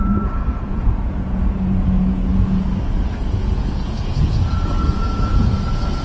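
Nishitetsu electric train running, a steady low rumble with a thin high whine that sounds at the start and again about four seconds in; the rumble grows louder near the end.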